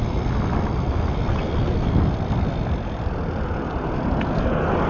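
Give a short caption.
Road traffic passing close by.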